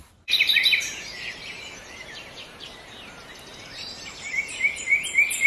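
Birds chirping over a steady outdoor background hiss, starting about half a second in, with a quick run of repeated chirps near the end.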